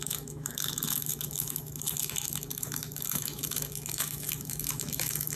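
Metallic transfer foil, taped down, being peeled slowly off vegan leather after heat engraving: faint, irregular crinkling and crackling.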